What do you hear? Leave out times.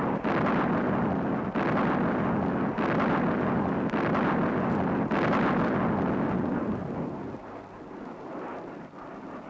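Explosions in a barrage, one blast after another over a heavy rumble.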